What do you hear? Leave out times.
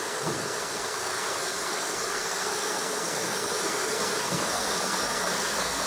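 Merchant Navy class three-cylinder steam locomotive 35006 Peninsular & Oriental getting under way.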